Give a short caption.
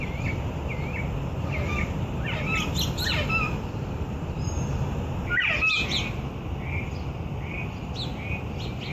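Young bobwhite quail at eight weeks giving their first calls, not yet the full bob-white whistle.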